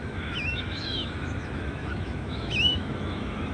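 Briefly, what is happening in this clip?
A flock of birds calling over one another in short, overlapping chirps and squawks.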